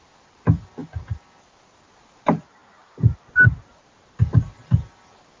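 A series of soft, dull knocks or taps at irregular intervals, about ten in all, with one sharper click about two and a half seconds in.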